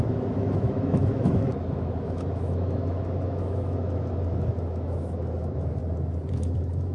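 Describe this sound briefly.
Steady low engine and road rumble of a car being driven, heard from inside the cabin.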